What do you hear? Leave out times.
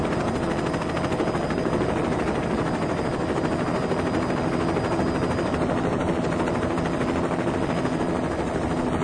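Rotors of a rotary-wing aircraft running steadily: a continuous whirring with a few steady humming tones and no change in pitch.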